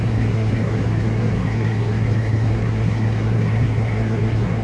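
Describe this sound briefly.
Boat engine running steadily at an even speed, a constant low hum heard close by from on board the boat.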